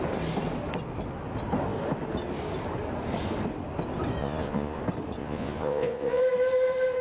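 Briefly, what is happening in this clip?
Puffing Billy narrow-gauge steam locomotive pulling away.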